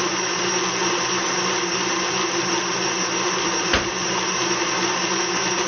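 KitchenAid tilt-head stand mixer (Hobart-built) running steadily at speed 6, its dough hook working a sticky yeast batter in the stainless steel bowl, with a single brief knock about three and a half seconds in.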